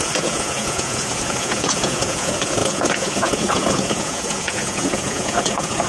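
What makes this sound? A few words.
cooking pot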